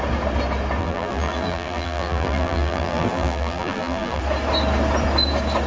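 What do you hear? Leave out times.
Shantui DH17C2 crawler bulldozer running steadily.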